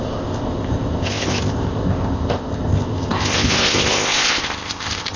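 Crunching and crinkling handling noise close to the microphone, from hands taking sliced mango beside a plastic bag, with scattered clicks. The loudest part is a burst of about a second from about three seconds in.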